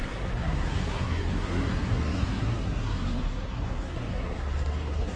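City street traffic with a bus engine running close by at the curb: a loud, steady low rumble under the noise of passing cars.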